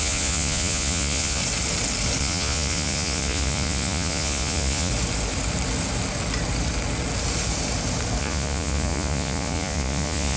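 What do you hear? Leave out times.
Meat sizzling on a tabletop barbecue grill.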